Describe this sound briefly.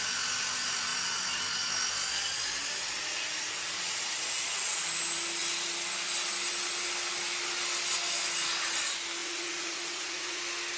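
Benchtop table saw running steadily while ripping wooden boards along the fence.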